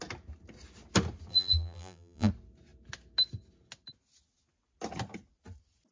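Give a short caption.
Plugs and a small device handled at a wall outlet: a run of sharp clicks and knocks, with three short high beeps among them.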